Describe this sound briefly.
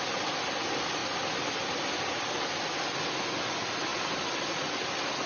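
Waterfall: water pouring and splashing over rock in a steady, even rush.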